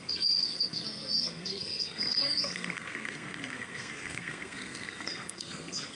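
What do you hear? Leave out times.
A Malinois-type dog barking.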